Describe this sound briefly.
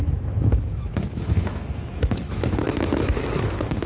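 Aerial fireworks display: shells bursting one after another in a continuous series of booms and pops, with several denser barrages of rapid crackling.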